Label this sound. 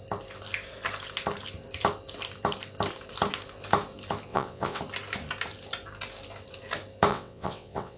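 marinating chicken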